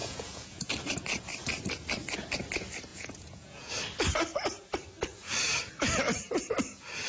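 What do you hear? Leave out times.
A man's fit of uncontrollable laughter that stops him from speaking, coming in repeated bursts.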